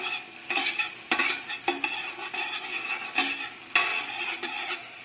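A spoon stirs and scrapes around a large stainless steel stockpot in repeated strokes, knocking sharply on the pot a few times, while garlic and onion sizzle as they sauté in hot oil.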